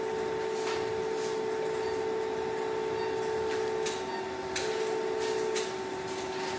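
Electrosurgical (diathermy) generator sounding its steady activation tone while the wire loop electrode fulgurates the bladder lining. The tone cuts out about four seconds in, comes back for about a second, then stops, leaving a lower steady tone and a few faint clicks.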